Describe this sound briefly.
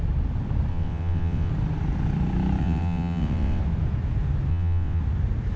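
Steady road traffic on a busy city avenue: cars and buses running past in a continuous low rumble, with a few short high-pitched sounds such as horn toots.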